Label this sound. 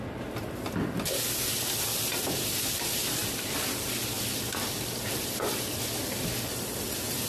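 frying food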